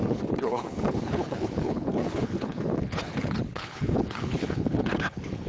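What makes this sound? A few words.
wind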